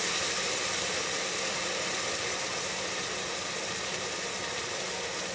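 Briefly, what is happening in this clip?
Mutton pieces with ground spices and a wet tomato and black pepper paste sizzling in oil in a pressure cooker. The steady hiss slowly dies down as the paste settles into the hot oil.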